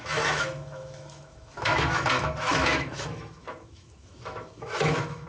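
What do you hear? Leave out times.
Metal oven door of a stove clanking open and a metal baking tray of baked pastries scraping out of the oven, in a series of clanks and scrapes.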